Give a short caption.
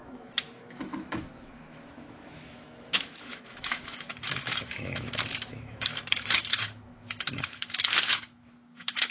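Aluminium foil crinkling and crackling in irregular bursts as prawns are handled on a foil-lined tray, over a steady low hum.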